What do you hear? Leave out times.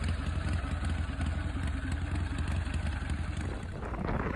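Chopper motorcycle engine running steadily, deep and low.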